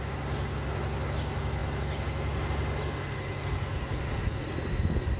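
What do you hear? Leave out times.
A road vehicle on the move: a steady low engine and road drone, with a thin high whine that slowly drifts down in pitch.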